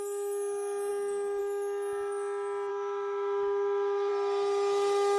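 Conch shell (shankh) blown in one long steady note that swells and bends in pitch near the end, the call that opens a Hindu aarti.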